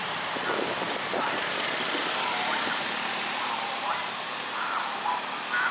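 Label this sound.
street traffic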